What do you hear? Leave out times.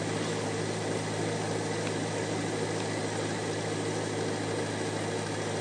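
BMW K1100LT motorcycle's inline-four engine running at a steady cruise, its hum holding an even pitch throughout, under a constant hiss.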